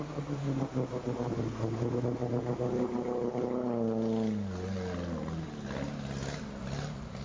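A small off-road 4x4's engine is held at high revs as the vehicle ploughs through deep muddy water, with water splashing. The revs drop about halfway through.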